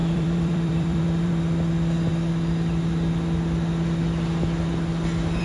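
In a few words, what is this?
garbage truck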